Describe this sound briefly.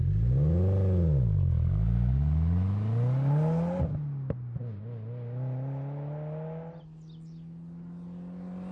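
2022+ Subaru WRX turbocharged 2.4-litre flat-four through a COBB stainless steel cat-back exhaust.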